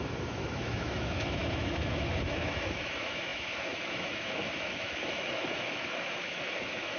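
Toyota Tundra's 5.7-litre 3UR-FE V8 idling steadily, heard close up with the hood open; the low rumble lessens about two and a half seconds in. This engine has an intermittent clicking that is blamed on its timing chain tensioner.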